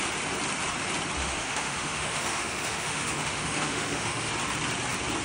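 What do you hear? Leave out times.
A steady, even hiss of background noise.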